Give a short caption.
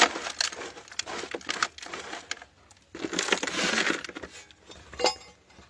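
Dirt and stones being scraped up and scooped into a bucket by hand in a dug pit, in irregular bursts of crunching and scraping with short pauses.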